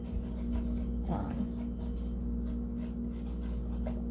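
A steady low hum, with a faint short scuffing sound nearly one and a half seconds in.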